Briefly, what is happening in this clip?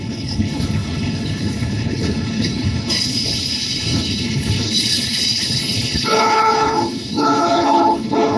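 Freight train rolling past with steady wheel and rail noise and some high-pitched wheel squeal.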